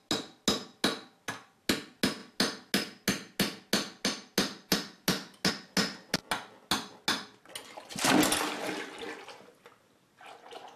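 Hammer driving a long metal punch against the end cap of an oil-filled x-ray head: some twenty sharp, ringing strikes, about three a second. About eight seconds in, a loud rush and splash as the cap gives way and the head's insulating oil gushes out and spills.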